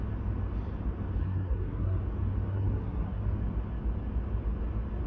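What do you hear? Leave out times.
Boat motor running steadily on the water.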